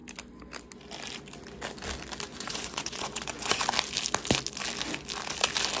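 Crinkling and crackling of a paper or plastic wrapper handled in the fingers close to the microphone, with many small clicks. It gets busier after the first second or so.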